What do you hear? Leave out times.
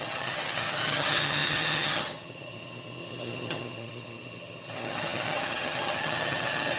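Singer 20U zigzag sewing machine stitching free-motion embroidery in bursts. Its motor whine drops off several times as it stops and rises again as the machine speeds back up.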